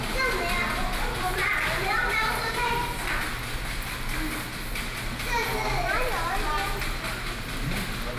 Jing'an Station, New taipei City - Soundwalk
from Hall MRT to MRT platform, Waiting for the train, Sony PCM D50 + Soundman OKM II
板橋區 (Banqiao), 新北市 (New Taipei City), 中華民國